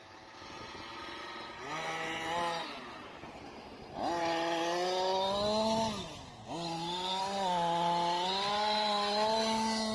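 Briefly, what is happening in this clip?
King Motor X2 1/5-scale short course truck's 36cc two-stroke engine running as the truck is driven.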